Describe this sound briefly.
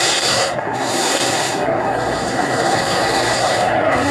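Wood lathe running with a steady hum while a turning chisel cuts a large wooden mortar blank, giving repeated bursts of scraping as the tool bites the spinning wood.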